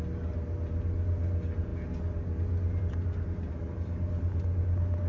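Airport mobile lounge, a large terminal-to-terminal shuttle vehicle, driving across the apron, heard from inside its cabin: a steady low engine rumble with a faint steady whine above it.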